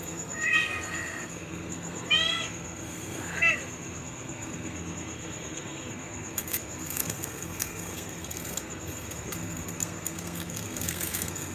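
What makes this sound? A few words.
kitten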